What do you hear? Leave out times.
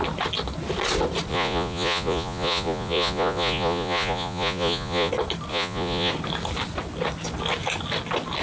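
Close-miked chewing and mouth sounds of a mukbang eater: wet smacks and clicks from a mouthful of perilla-leaf wrap with boiled pork, and a crunchy bite into a raw green chili pepper. A few sharper clinks of chopsticks against a bowl are mixed in.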